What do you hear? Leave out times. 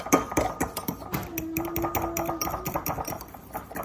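Metal fork stirring sauce in a ceramic bowl, clinking and scraping against the bowl's sides in rapid, uneven taps.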